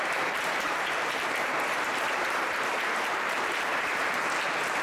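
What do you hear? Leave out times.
Audience applauding steadily.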